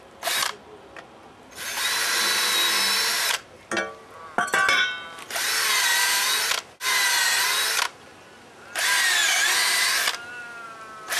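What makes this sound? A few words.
cordless drill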